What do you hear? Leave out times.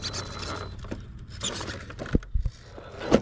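RC rock crawler's tyres and chassis scraping and grinding over rubble as it noses down a rock drop.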